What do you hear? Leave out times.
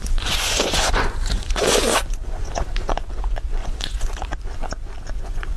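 Biting into and chewing a cream puff with a crisp crumb-topped shell. The crust crunches in several bursts with softer wet chewing between, over a low steady hum.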